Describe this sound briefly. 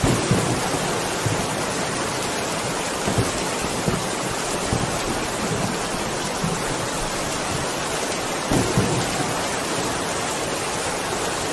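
Heavy rain falling steadily.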